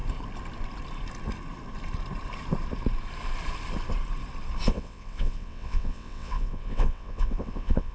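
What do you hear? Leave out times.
Water sloshing and gurgling with wind rumbling on the microphone, a steady thin hum throughout and many short knocks scattered through it.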